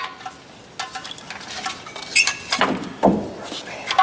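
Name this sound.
metal parts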